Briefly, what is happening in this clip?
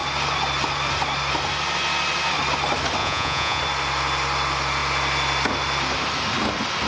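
Garbage trucks at work in a run of short clips: diesel engines running under a steady hydraulic whine as carts are lifted and emptied.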